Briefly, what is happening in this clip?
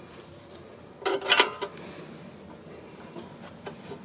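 Hand tools clinking and scraping on the front stabilizer link nut as a wrench and hex key are fitted to undo it. Scattered short metal clinks, a few at a time.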